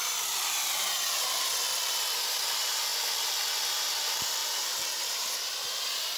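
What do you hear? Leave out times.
Corded electric chainsaw cutting through a log, its whine sagging and recovering in pitch as the chain bites into the wood.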